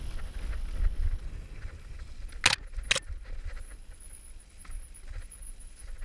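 Mountain bike rattling and clattering as it rolls fast down a dirt singletrack, over a low rumble, with two sharp knocks about half a second apart a little under three seconds in.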